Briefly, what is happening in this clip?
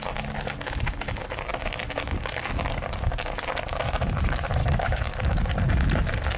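A tire studded with drywall screws, rolled by hand across wet asphalt: a dense patter of small clicks as the screw studs strike the pavement.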